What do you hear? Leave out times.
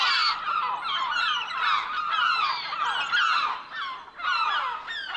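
A large flock of seagulls calling, many short overlapping cries and squawks at once.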